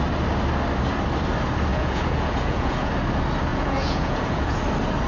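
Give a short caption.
Steady low rumble of an idling SUV engine close by, with road traffic noise.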